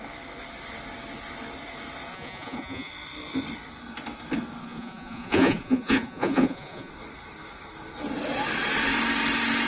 Sound effects > Objects / House appliances
COMAv-Samsung Galaxy Smartphone, MCU VCR, Rewinding VHS Tape, Fast to Slow, Eject, After Video Ends Nicholas Judy TDC
A VCR automatically rewinds a vhs tape from fast to slow after video ends, followed by a VHS tape ejecting.